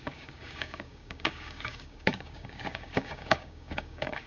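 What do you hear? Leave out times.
Plastic food container being handled: a sandwich half pushed into a clear plastic tub and its blue lid pressed down and snapped on, giving a string of sharp clicks and taps.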